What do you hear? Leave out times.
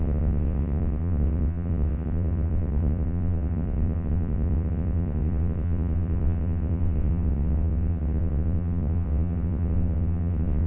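Steady low rumble of a car on the move: road and engine noise heard from inside the cabin.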